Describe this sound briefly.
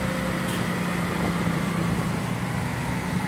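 Street traffic heard from a moving vehicle: a steady low engine-and-road rumble with motorcycles and cars passing.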